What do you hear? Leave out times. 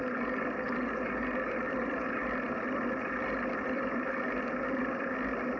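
Steady drone of riding noise on a bicycle-mounted camera: wind and tyre noise on the microphone, with a few fixed tones humming through it and no change in level.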